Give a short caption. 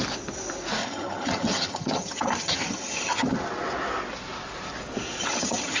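Close handling noises from nitrile-gloved hands working a plastic mold box: scattered light taps, clicks and glove rubbing against plastic.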